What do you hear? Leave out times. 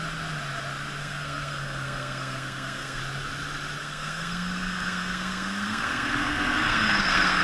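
Jet ski engine pulling away from low speed.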